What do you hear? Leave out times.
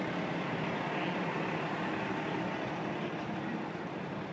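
Diesel fire trucks driving slowly past at close range: a steady engine and road noise.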